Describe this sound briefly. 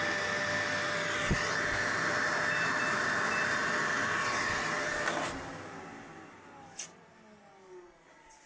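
Wall-mounted hair dryer blowing steadily with a faint whine.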